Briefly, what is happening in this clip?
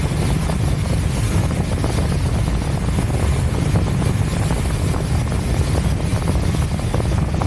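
Wind buffeting the microphone of a camera carried by a speedflying pilot in flight: a steady, unbroken low rumble.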